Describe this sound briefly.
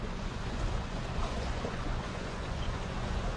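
Wind buffeting the microphone: a steady, rumbling noise with a few faint ticks.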